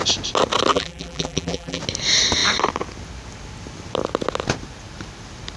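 Close-up clicks and scratching as a green-cheeked conure's beak and feet work against the phone, with a short hiss about two seconds in.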